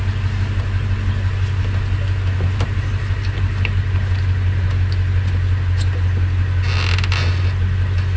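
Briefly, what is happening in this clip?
An engine idling steadily as a low hum.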